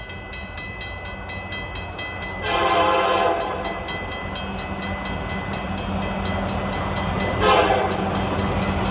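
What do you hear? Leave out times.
Railroad crossing bell dinging rapidly and evenly while a Union Pacific diesel locomotive approaches, its rumble growing louder.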